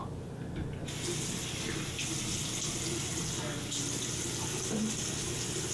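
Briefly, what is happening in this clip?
Bathroom sink faucet running, water splashing as hands are rinsed under the stream.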